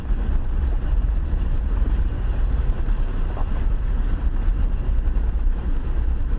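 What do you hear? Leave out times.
Land Rover driving slowly along a rough track, heard from inside the cabin: a steady low engine and tyre rumble.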